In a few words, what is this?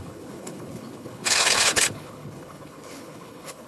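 camera shutter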